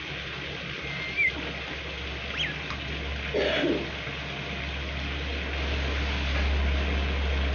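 Sparse short whistled calls of a caged bimoli songbird: a brief wavering note about a second in, then a quick upward-sweeping chirp, then a short, lower, rougher call near the middle. A steady low hum lies underneath.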